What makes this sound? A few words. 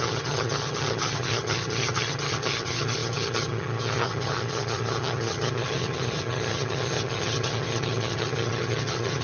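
sanding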